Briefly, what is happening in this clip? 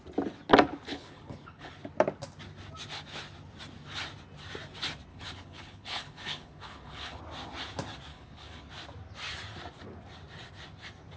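Hands rolling a rope of dough back and forth on a floured wooden board, a repeated rubbing.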